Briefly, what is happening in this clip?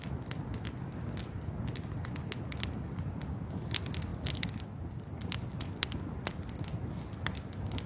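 Wood fire crackling: irregular sharp pops over a low steady rumble.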